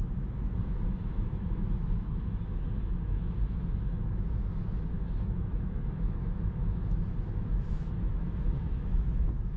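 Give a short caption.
Steady low road and tyre rumble inside the cabin of a Tesla Model 3 electric car on the move.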